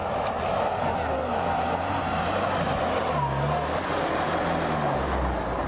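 UAZ off-road vehicle's engine running under load as it climbs through grass, coming close near the end.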